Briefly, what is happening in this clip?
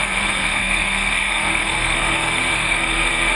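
Dirt late model race car's engine heard from inside the cockpit, running hard at racing speed around a dirt oval.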